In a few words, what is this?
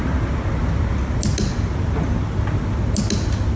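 push button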